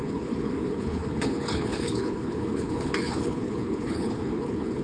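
Champaran chicken curry simmering in a clay pot on a gas flame: a steady low bubbling with a few faint pops. The chicken is cooked through and tender.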